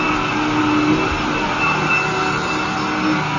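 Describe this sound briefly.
Commercial upright vacuum running steadily as it is pushed over a dry, heavily soiled carpet. A few brief clicks sound now and then.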